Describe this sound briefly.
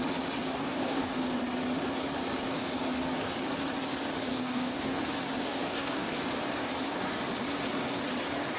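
First-generation Camaro drag car's engine running loud at a steady pitch.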